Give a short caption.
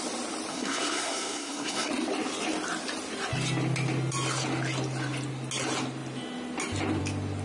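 A spatula scraping and clinking against a kadhai as chicken in wet masala is stirred, in irregular strokes, over a light sizzle from the freshly watered gravy.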